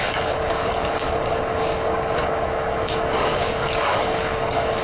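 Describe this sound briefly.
Chimney inspection camera knocking and scraping against the inside of the flue as it is worked down, with irregular sharp knocks over a loud steady hum.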